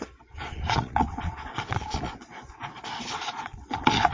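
Rapid, heavy panting close to the microphone.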